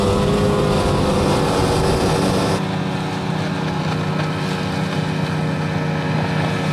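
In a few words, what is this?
snowmobile engine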